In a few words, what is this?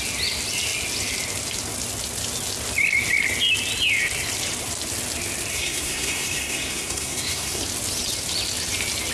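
bird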